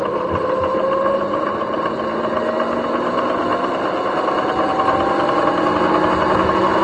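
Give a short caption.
Sur-Ron electric dirt bike's motor and drivetrain whining while riding.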